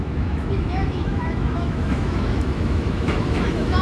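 Subway train pulling into the station: a low, steady rumble that slowly grows louder as it comes alongside the platform.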